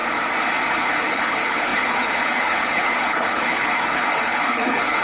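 Spirit box radio scanning through stations, giving a steady hiss of static, with a couple of brief faint snatches of sound about three and four and a half seconds in.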